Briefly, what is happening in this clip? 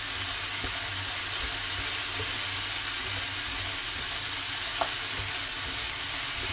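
Diced potatoes, carrots, onion and garlic sizzling steadily in olive oil in a frying pan as they are stirred, with a couple of light knocks of the utensil against the pan.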